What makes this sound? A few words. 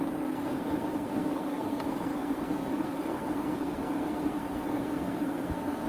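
equipment hum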